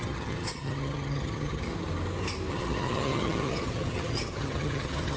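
Motorcycle engine running as the bike rides along, with a steady low hum and a few sharp clicks.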